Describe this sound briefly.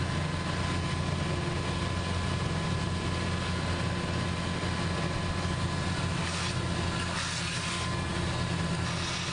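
End mill on a CNC-converted mill/drill cutting a curved slot into a cast-iron brake rotor: steady motor hum with a high whine and a scraping hiss as the cutter bites.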